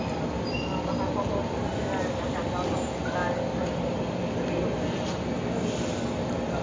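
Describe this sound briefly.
Steady rumble of a Taipei Metro train standing at an underground platform behind screen doors, mixed with faint station chatter.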